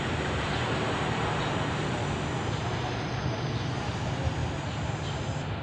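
Diesel locomotive of an approaching train running in the distance: a steady low drone under broad rumbling noise. A sharp, loud blast comes right at the end, the first of the train's horn toots.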